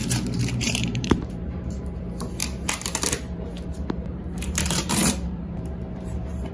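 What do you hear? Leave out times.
Protective tape being peeled and picked off a new refrigerator's textured metal top: a long run of quick crackling rips and plastic crinkles over a steady low hum.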